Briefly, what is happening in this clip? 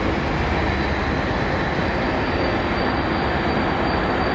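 A Class 66 diesel locomotive's two-stroke V12 engine running as the locomotive passes at low speed, with a steady whine over the engine noise.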